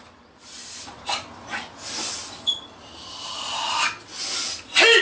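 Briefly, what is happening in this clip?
Martial artist performing a Việt Võ Đạo form.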